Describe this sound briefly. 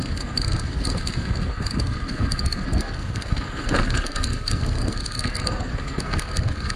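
Mountain bike ridden at race pace on a dirt trail: wind buffeting the microphone with a steady low rumble, and frequent short knocks and rattles from the bike jolting over bumps.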